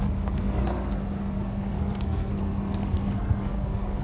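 Footsteps on paving stones, heard as a few scattered sharp clicks over a steady low rumble and a constant low hum.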